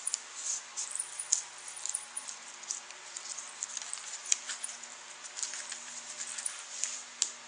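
Crisp crackling and scattered small sharp clicks of a fresh, rolled canna leaf being unrolled and pulled apart by hand, over a faint low hum.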